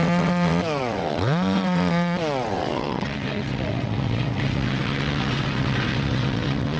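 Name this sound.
chainsaw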